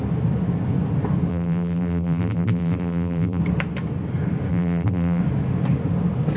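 Steady low hum, like a fan or motor running, with a few light clicks and taps in the middle and near the end.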